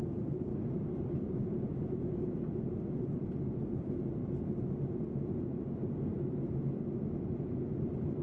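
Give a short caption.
Steady cabin noise inside a Boeing 737-800 on approach, heard from a rear seat: the hum of its CFM56-7B turbofan engines and the rush of air past the fuselage, with a constant low drone.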